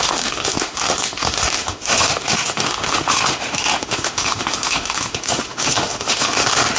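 Thick plastic Chex Mix bag crinkling as it is gripped and cut open with scissors: a dense, irregular run of crackles and snips.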